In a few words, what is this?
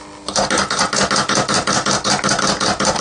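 nut and screw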